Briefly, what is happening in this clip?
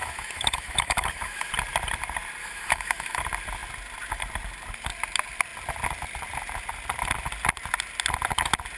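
Onboard sound of a racing go-kart at speed: its small engine running hard without let-up, with wind rumbling on the camera microphone.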